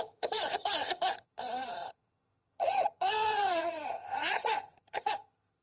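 A baby crying: a run of short cries that rise and fall in pitch, one longer wail a little past two and a half seconds in, then a few shorter cries.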